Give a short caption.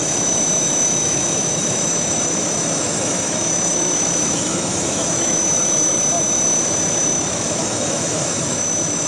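CNC machining centre's high-speed spindle running with a steady high whine while the cutter mills an impeller in 5-axis simultaneous motion on a tilting rotary table, over a constant rush of cutting and machine noise.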